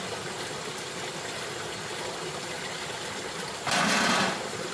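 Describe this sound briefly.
Stones knocking and clinking against one another as cobblestones are handled and set into a wall.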